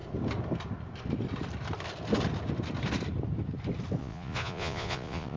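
Thin titanium plates of a folding Bushbox XL stove clinking and clattering as it comes out of its pouch and its hinged panels are unfolded, in two busy clusters. Wind buffets the microphone with a steady low rumble throughout.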